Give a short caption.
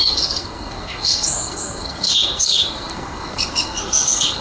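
Wild birds singing and calling: a busy, overlapping run of short chirps and quick whistled glides, over a faint steady background hiss.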